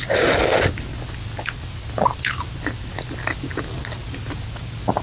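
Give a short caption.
Close-miked eating: chewing a mouthful of hard-boiled egg and instant noodles.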